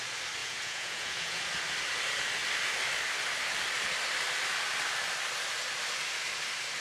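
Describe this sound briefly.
Williams B&O GP9 O-gauge model train rolling on three-rail track.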